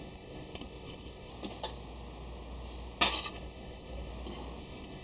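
Small steel ratchet parts and a hand tool clicking against each other and the aluminium tray: a few faint ticks, then one sharper metallic clink about three seconds in.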